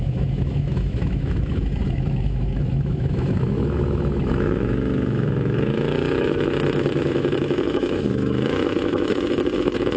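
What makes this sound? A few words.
car engine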